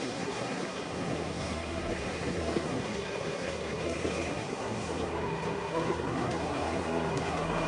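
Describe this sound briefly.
Greenworks Pro 60V electric zero-turn riding mower running as it drives through tall grass, with a steady low motor hum and a faint high whine over the swish of the blades and grass.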